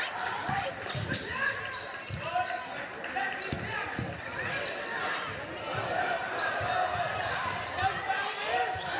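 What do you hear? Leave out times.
A basketball being dribbled on a hardwood gym floor, with players' footsteps, over the constant chatter of a seated crowd in a large gym.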